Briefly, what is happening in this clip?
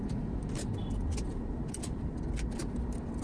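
3D-printed PLA cable chain being handled and fitted to the printer frame, its plastic links and clips giving small irregular clicks and rattles, over a low steady background hum.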